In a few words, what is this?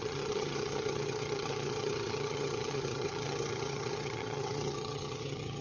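air jack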